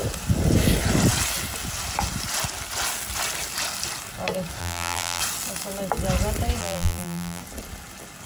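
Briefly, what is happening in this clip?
Wooden spoon stirring grated tomato and onion frying in oil in a stainless steel pan, scraping and knocking against the metal over a light sizzle.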